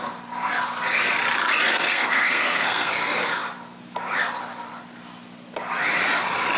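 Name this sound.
RC car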